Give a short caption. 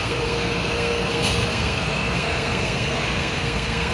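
Kawasaki M8 electric multiple-unit train rolling slowly past.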